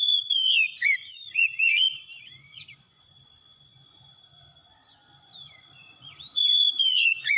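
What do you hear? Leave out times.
Oriental magpie-robin singing.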